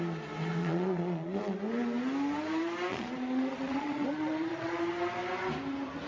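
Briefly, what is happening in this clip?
Sports car engine revved hard over and over.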